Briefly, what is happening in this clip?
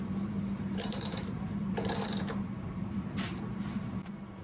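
Ratchet wrench clicking and metal tool clatter as a cage-kit bolt is worked into an expanding nut inside the Jeep's roll bar: scattered clicks and short rattles.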